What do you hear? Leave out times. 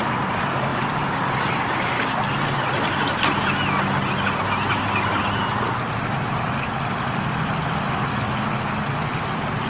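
Steady rush of water with the electric motor of a Traxxas TRX-4 Sport RC rock crawler humming and shifting in pitch as it wades and crawls through a shallow stream.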